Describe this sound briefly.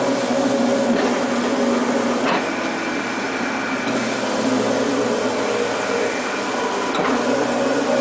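Graphtec FC7000 cutting plotter running as it cuts window tint film: a steady mechanical whir with humming motor tones as the cutter head travels and the film feeds, broken by a few sharp clicks.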